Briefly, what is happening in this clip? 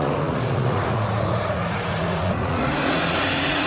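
A truck's engine held at high revs during a burnout, its spinning rear tyres hissing and squealing on the pavement.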